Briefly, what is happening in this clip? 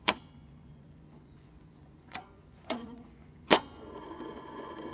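Sharp mechanical clicks as the controls of an Electra TP500 portable reel-to-reel tape recorder are switched by hand: the rotary rewind/stop/forward knob and the play/record slide.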